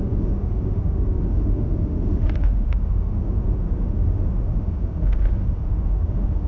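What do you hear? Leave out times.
Steady low rumble of a car's engine and tyres on the road while driving at city-street speed, heard from inside the car.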